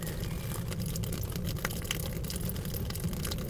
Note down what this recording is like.
soundmap cologne/ nrw, hinterhof atmosphäre mittags, wasser läuft in regentonne, project: social ambiences/ listen to the people - in & outdoor nearfield recordings